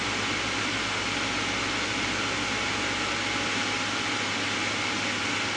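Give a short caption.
Steady hum of automated pallet-handling machinery on a factory line.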